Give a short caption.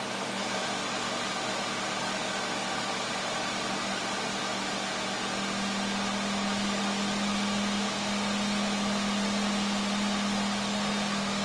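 Countertop blender running steadily, blending masa with water.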